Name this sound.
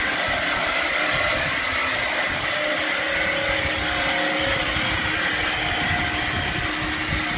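angle grinder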